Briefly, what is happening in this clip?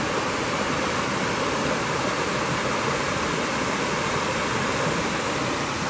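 Small woodland waterfall and brook rushing steadily.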